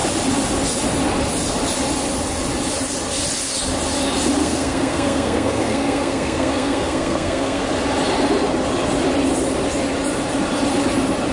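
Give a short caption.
All-white BNSF intermodal freight train's cars rolling past on a curve: a steady rumble and clatter of wheels on rail, with a high-pitched flange squeal that comes and goes.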